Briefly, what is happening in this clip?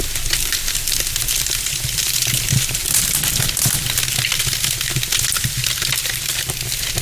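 Wood fire crackling in a fireplace: frequent irregular snaps and pops over a soft steady hiss and a low rumble.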